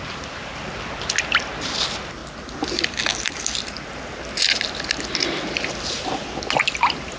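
Small wet squelches and crunches as horse mackerel are cleaned by hand, with scattered short sharp clicks, the loudest a little past a third of the way in.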